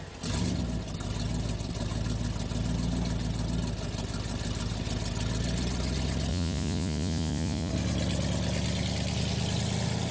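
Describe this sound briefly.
Vehicle engine running.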